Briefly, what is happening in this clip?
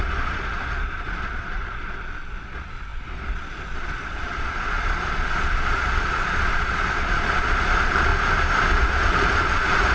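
Kawasaki Ninja 250 parallel-twin motorcycle riding at road speed, its engine running under a steady rush of wind on a helmet-mounted camera.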